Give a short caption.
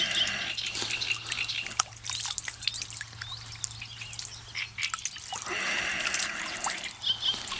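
Water dripping and trickling.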